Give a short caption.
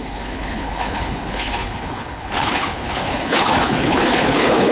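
Trains at a railway station.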